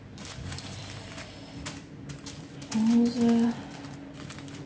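Small zip-lock plastic bags of diamond-painting drills being picked up and shuffled by hand, giving light, irregular plastic crinkles and clicks.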